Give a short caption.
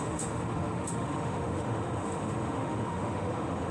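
Steady low room hum and hiss, with a few faint soft clicks and rustles from hands sectioning hair and handling plastic claw clips.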